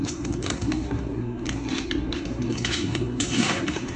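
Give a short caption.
Foil wrapper of a block of cream cheese crinkling and tearing as it is peeled open by hand: a scatter of faint crackles.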